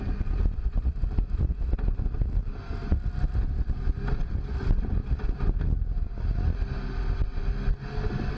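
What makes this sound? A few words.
pickup truck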